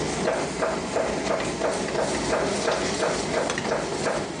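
Metal ladle stirring and scraping a thick tomato-and-milk gravy in a pan, in a steady rhythm of about three strokes a second, over a constant low roar of kitchen noise.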